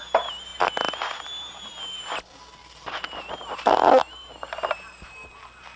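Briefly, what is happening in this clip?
Cassette-tape recording of farts playing back: several short, irregular blasts.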